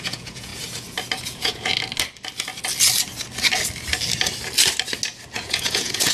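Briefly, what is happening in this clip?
Cardboard packaging being torn and peeled off a plastic mandoline slicer by hand: a run of irregular crackles, rips and clicks as the card sleeve and taped inserts come away and the plastic body is handled.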